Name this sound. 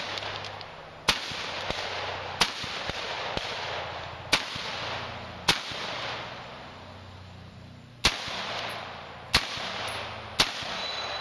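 pistol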